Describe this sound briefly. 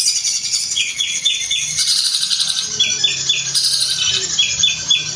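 Long-tailed shrike (cendet, Madura strain) singing without pause: a loud, dense, high-pitched chatter broken by repeated quick runs of three or four sharp notes. This is the rapid rattling style that bird keepers liken to a sewing machine.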